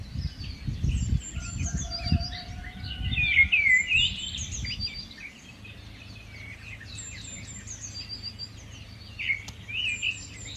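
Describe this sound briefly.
Several small birds chirping and singing in repeated short phrases.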